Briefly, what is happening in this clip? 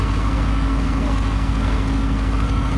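An engine idling with a steady low drone.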